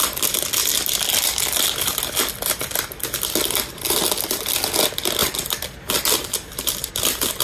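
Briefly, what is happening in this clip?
A plastic blind-bag packet crinkling and tearing as it is handled and ripped open by hand, with dense, irregular crackling.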